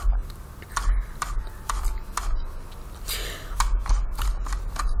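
Irregular sharp clicks from computer input, a mouse and keyboard being worked to scroll through a document, a couple of clicks a second over a steady low hum.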